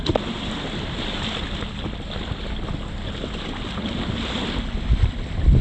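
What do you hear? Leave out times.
Wind buffeting the microphone over the slosh and splash of choppy sea water around a small boat.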